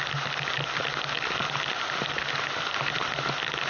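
Torrential artificial downpour of about 300 mm an hour from a rainfall-simulation rig, pouring steadily onto standing floodwater as a dense patter of drops, with a steady low hum underneath.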